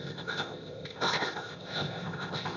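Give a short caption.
Small mechanical clicks and rattles of something being handled.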